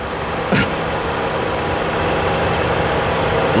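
Mitsubishi Outlander Sport's four-cylinder petrol engine idling steadily, heard from close by under the open bonnet, with the air conditioning running. A short sharp sound comes a little under a second in.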